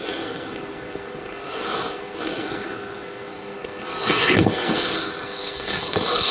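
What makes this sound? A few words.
breathing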